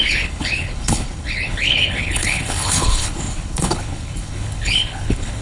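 Small birds chirping in short repeated calls, mixed with about six sharp snaps as purslane stems are broken off by hand; the loudest snap comes about a second in.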